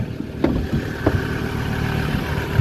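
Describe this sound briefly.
Ford Ranger 3.2 TDCi's five-cylinder diesel engine idling steadily.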